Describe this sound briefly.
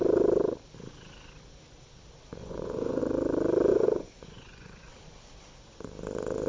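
Domestic cat purring loudly close up, in a slow rhythm of about eight long swells.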